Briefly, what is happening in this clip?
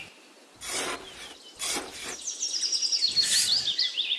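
A small trowel scraping and digging through dry sand in a series of short, gritty strokes. Birds chirp over it.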